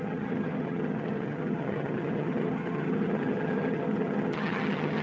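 A steady, low mechanical hum like a running engine, holding a few low tones. A brighter hiss joins about four seconds in.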